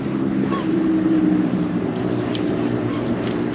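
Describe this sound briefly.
Steady low hum of the boat's engine ticking over, with scattered light clicks and ticks from the fishing tackle as a lure is worked back.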